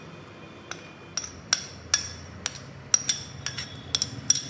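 Steel spoon tapping and scraping against a cut-glass bowl and the rim of a steel mixer-grinder jar, about a dozen sharp ringing clinks at an irregular pace, as fried onions are knocked off into the jar.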